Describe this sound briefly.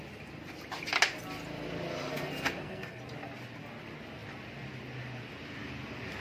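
Metal refrigerator compressor parts clinking and knocking on a workbench and against a metal wash pan as they are handled and cleaned.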